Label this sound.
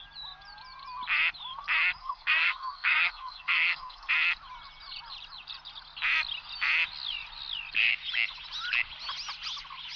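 duck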